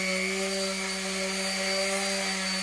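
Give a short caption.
Electric orbital sander running loud and steady on wood.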